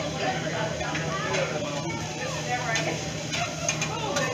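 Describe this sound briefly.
Fried rice sizzling on a steel hibachi griddle as it is stirred and scraped with metal spatulas, with sharp clicks of the spatulas striking the steel now and then.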